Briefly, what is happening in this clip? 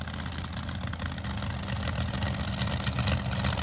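Front-engine nostalgia dragster engines at the drag strip's starting line.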